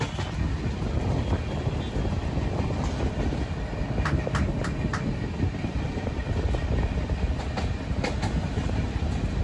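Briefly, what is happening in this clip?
Passenger train running, heard from an open coach doorway: a steady rumble of the wheels with clatter over rail joints.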